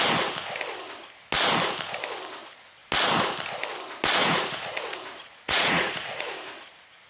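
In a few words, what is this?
pistol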